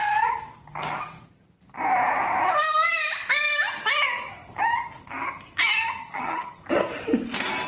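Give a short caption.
A dog whining and yipping.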